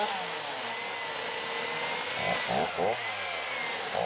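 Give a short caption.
Chainsaw revving up and down over and over: several quick throttle blips and two longer stretches at high revs, as juniper saplings are cut.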